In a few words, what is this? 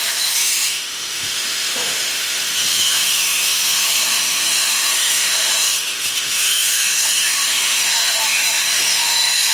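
angle grinder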